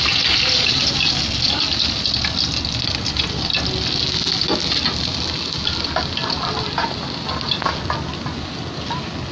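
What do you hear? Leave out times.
Whole tilapia crackling and sizzling in hot oil in a wok, with many small pops.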